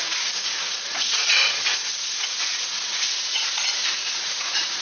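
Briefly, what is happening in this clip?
A fish fillet sizzling steadily on a hot teppanyaki steel griddle, with many short scrapes and taps of a metal spatula against the steel plate.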